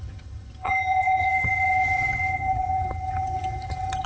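A metal bowl bell, singing-bowl type, struck once about a second in and left ringing with a steady two-note hum, the higher note dying away first. Faint knocks sound underneath.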